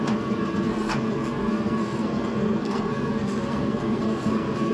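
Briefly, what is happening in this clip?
A steady, loud mechanical drone with a low hum and a thin higher tone, over which small clicks and taps of a screwdriver on the sheet-metal fixture come and go.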